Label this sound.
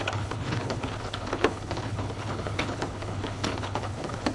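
rain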